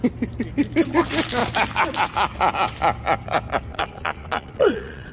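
A person laughing hard: a long, unbroken run of quick 'ha' pulses, about five or six a second, with a falling squeal near the end.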